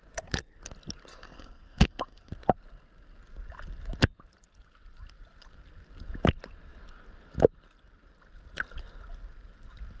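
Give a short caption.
Water sloshing and gurgling around a submerged camera during swimming strokes.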